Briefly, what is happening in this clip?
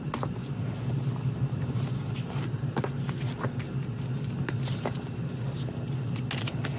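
Paper photobook pages being turned and rustling, with scattered light taps and clicks from cardboard album packaging and a plastic CD tray being handled.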